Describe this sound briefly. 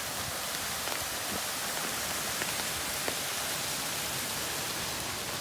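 Floodwater of a rain-swollen stream rushing over rocks.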